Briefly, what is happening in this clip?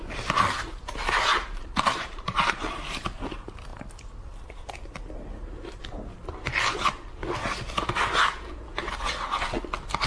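Chewing of soft, powdery ice.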